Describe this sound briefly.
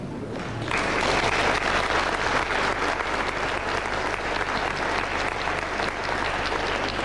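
Audience applauding, many hands clapping at once.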